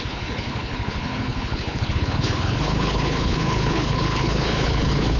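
Small automatic motor scooter's engine running as it rides along a street, with rumbling wind noise on the microphone. The engine gets louder from about one and a half seconds in as the scooter speeds up.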